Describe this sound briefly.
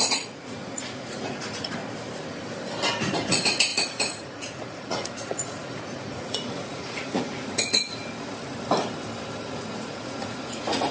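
Brass valves clinking against steel LPG gas cylinders as they are handled and fitted by hand, in scattered bursts of sharp metallic clinks.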